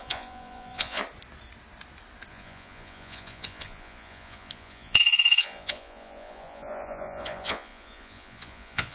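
Modified CB radio putting out steady static hiss, with a few faint tones in it. About five seconds in comes a short burst of rapid, high-pitched beeps lasting about half a second.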